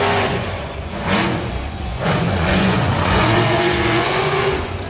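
Monster truck's supercharged V8 engine revving hard on a freestyle run, its pitch climbing and dropping several times as the throttle is worked.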